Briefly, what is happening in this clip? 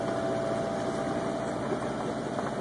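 Beta 38 hp marine diesel engine running steadily at low speed as the sailboat motors along, an even drone with a steady hum. The engine is new, still being run in with about 30 hours on it.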